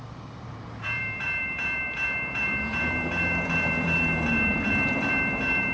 Sainte-Thérèse, QC, Canada - Heading for Montreal
Right beside the track. Recorder: Zoom H2N, dead cat, 4 channel mode. I was standing about 12 feet from the track.